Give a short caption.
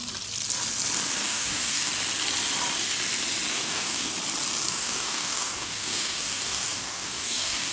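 Water spraying from a garden hose nozzle onto an air-conditioner evaporator coil, rinsing foaming coil cleaner out of the fins: a steady hiss and splatter.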